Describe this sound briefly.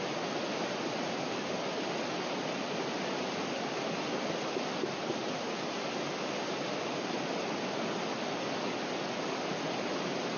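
Whitewater of a river standing wave rushing steadily.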